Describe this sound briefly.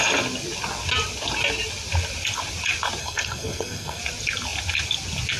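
Close-miked eating sounds: soft chewing with many short, sharp wet clicks, as the last of the curry and rice is gathered by hand from a steel plate and eaten.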